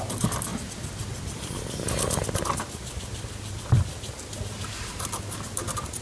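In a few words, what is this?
mouse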